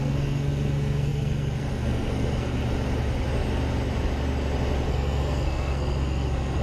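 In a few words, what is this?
truck engine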